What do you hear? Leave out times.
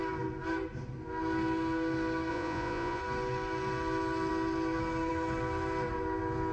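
Narrow-gauge steam locomotive's whistle sounding a chord of several steady notes at once.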